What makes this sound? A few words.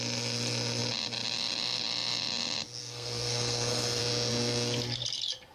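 electromagnet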